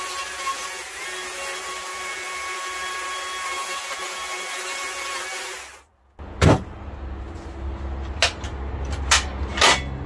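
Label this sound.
power tool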